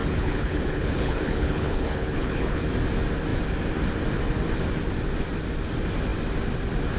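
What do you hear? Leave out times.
Piaggio Medley 125 scooter's single-cylinder four-stroke engine held at full throttle at top speed, about 100 km/h, under heavy steady wind rush on the helmet-side microphone.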